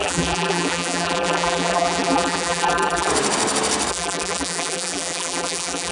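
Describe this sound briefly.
Light handling noise from a small circuit board and its connector being moved on a workbench: two sharp clicks early.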